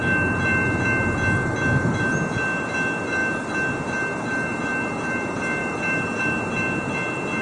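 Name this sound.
train horn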